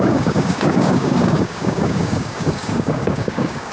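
Wind buffeting the microphone over the outdoor sound of the C11 steam locomotive working in the distance. The noise is rough and uneven, louder for the first second and a half and then lower.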